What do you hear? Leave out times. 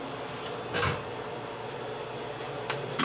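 Kitchen work noises.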